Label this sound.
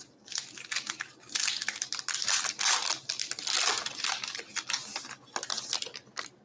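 card pack wrapper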